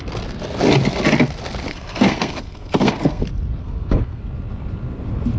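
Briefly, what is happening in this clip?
Ice cubes crunching and clattering in a plastic cooler as hands dig through the ice, in several rough bursts.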